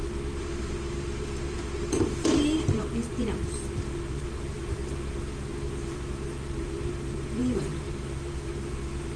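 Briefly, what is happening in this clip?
Steady hum of an electric fan running.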